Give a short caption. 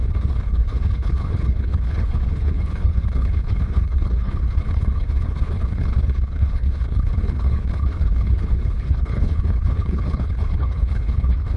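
Wind rumble on a helmet-mounted camera's microphone over the steady drone of a motorcycle cruising at highway speed.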